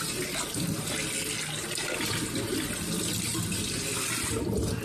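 Tap water running from a kitchen faucet onto a stainless steel bowl being rinsed in a stainless steel sink, splashing steadily, with a few light knocks of the bowl against the sink.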